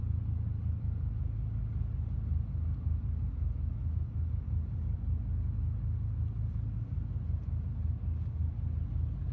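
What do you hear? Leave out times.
Steady low rumble of a small boat's engine running under way, heard from on board.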